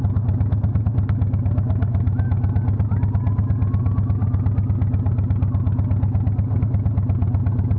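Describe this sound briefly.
Cruiser motorcycle engine idling loudly and steadily, a low, rapid, uneven pulsing beat.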